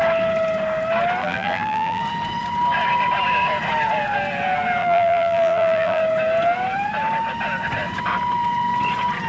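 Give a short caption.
Police siren in a slow wail.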